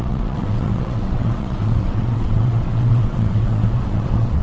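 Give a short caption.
Riding noise from a moving bicycle on an asphalt path.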